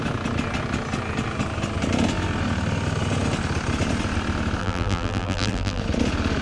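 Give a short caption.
Dirt bike engines running at idle.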